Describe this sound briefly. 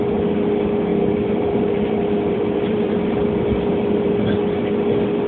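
A steady hum at one constant pitch over an even hiss, like a running machine.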